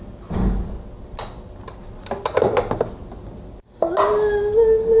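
Plastic clicks and clatter of a Panasonic desk telephone's handset being hung up on its cradle, with the coiled cord handled. About four seconds in, after a cut, a voice holds one long, slightly rising note.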